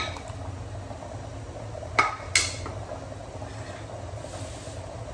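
Kitchenware clinking against a cooking pot as potatoes are tipped into the curry: a faint click just after the start, then two sharp clinks about half a second apart around one and a half seconds in. A steady low hum runs underneath.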